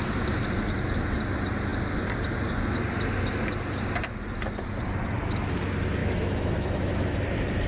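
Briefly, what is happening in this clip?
Oldsmobile Bravada's 4.3-litre V6 idling steadily with the hood open, a cold engine that the owner says has a misfire, with air rush from the engine fan.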